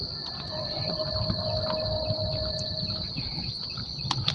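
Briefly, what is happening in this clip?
Insects droning steadily in a single high-pitched tone, with scattered light clicks and crunches of footsteps on track ballast.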